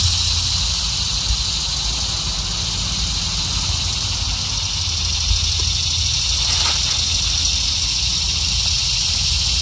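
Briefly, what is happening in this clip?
Steady, high-pitched chorus of summer insects.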